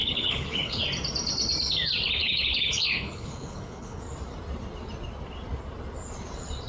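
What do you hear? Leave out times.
A songbird singing.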